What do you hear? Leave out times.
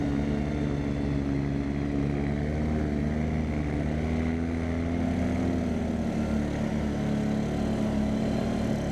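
CFMoto 500A ATV's single-cylinder engine running while riding.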